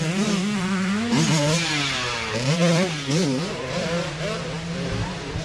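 Dirt bike engines revving up and down repeatedly, the pitch rising and falling as the riders work the throttle, with more than one bike heard at once at times.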